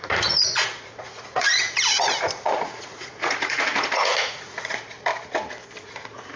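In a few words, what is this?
dishes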